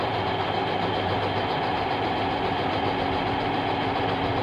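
1/14-scale RC Hino dump truck running with a steady, unchanging mechanical hum as its tipper bed rises.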